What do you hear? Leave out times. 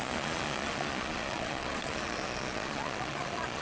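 Busy city street traffic: a steady mix of engine and tyre noise.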